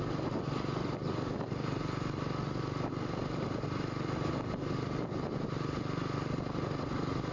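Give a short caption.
Motorcycle engine running steadily under way, heard from the rider's seat.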